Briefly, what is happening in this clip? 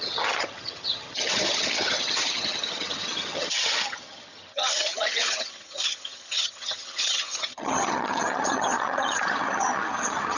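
Outdoor workshop ambience with birds chirping and voices, broken by many sharp knocks as palm midribs are chopped and split with a cleaver on a wooden block.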